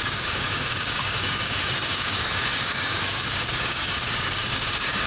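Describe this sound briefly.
Steady soft sizzling hiss of green tea soba noodles still frying on a hot plate as they crisp.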